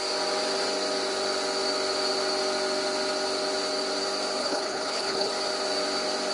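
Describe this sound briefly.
Electric pressure washer's motor and pump running steadily while spraying down the air conditioner's coil and fan.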